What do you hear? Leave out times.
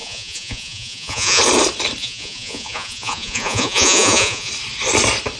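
Close-up chewing and mouth noises of a person eating Chapagetti black-bean instant noodles.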